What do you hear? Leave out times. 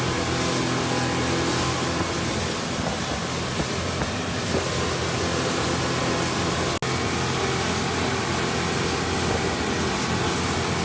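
Motorboat running at speed: a steady engine drone under the rush of churning wake water, with wind buffeting the microphone.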